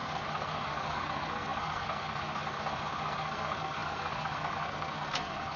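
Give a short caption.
Fire truck's engine running steadily, driving the hydraulic aerial platform as its boom lifts the rescue basket.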